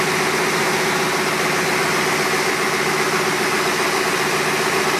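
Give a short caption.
2011 Mercedes GP Formula 1 car's 2.4-litre V8 being started.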